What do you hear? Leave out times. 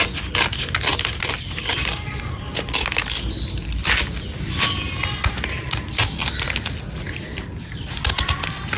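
Knife cutting and trimming a tender jackfruit: irregular sharp clicks and knocks.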